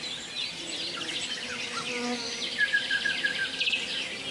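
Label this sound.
insects and birds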